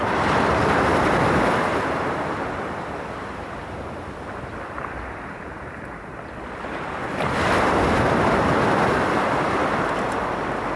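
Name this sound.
ocean waves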